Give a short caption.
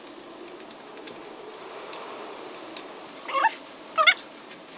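Clinks and clicks of hand tools and metal suspension parts being handled and refitted at a car's front hub, with several short squeaky tones that rise and fall.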